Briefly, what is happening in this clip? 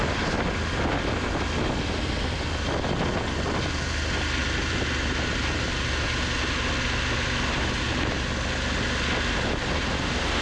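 BMW F850GS Adventure's parallel-twin engine running at a steady cruise, a low drone under wind noise buffeting the microphone.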